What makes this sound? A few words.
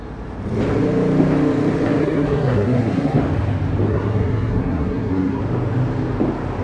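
vehicle engine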